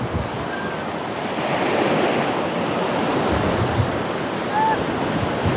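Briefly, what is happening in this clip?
Surf breaking steadily on a sandy beach, a continuous wash of waves that swells a little now and then. Wind buffets the microphone in low thumps.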